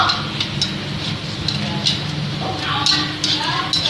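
A wok of salted water boiling with shrimp in it, with a low steady hum under a scatter of light clicks. Indistinct voices are heard at the start and again near the end.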